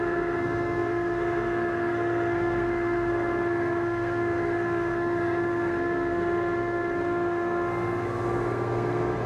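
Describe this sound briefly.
Kubota B2650 tractor's three-cylinder diesel running steadily at about 2400 RPM, driving the front-mounted snowblower through deep snow. A steady whine sits over the engine's rumble.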